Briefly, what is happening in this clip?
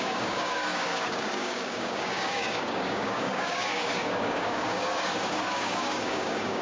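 NASCAR Craftsman Truck Series race trucks' V8 engines running at racing speed on a short oval. The engine pitch rises and falls as the trucks go by.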